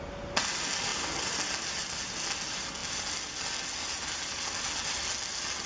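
Electric welding arc on steel square tubing, striking about half a second in and then crackling and sizzling steadily as the bead is laid.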